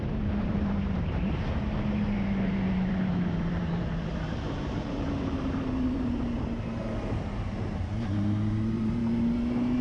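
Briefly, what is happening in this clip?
Motorcycle engine under hard acceleration, its note climbing and dropping again several times as it shifts through the gears, over a steady rush of wind.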